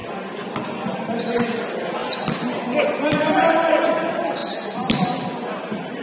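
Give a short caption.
Basketball bouncing on a hardwood gym floor, the bounces echoing through a large hall, with sneakers squeaking and players calling out.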